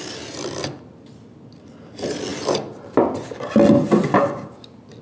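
A marking knife scoring across a wooden board against a square, cutting a knife wall: a scratchy stroke at the start and another about two seconds in. Then come several sharp wooden knocks as the board and square are handled on the bench.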